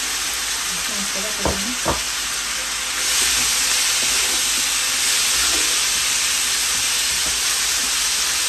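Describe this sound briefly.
Mutton pieces sizzling in hot oil with browned onions in an electric frying pan, turned with a spatula.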